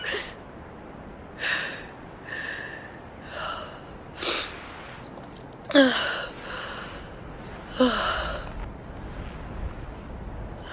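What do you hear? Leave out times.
A young woman crying quietly: a string of shaky, breathy gasps and sighs, some breaking into short falling sobs.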